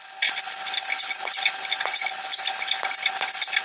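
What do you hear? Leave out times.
Jackfruit pieces frying in mustard oil in an iron kadhai, a steady sizzle with many small crackles, and a metal spatula scraping and knocking against the pan as they are stirred.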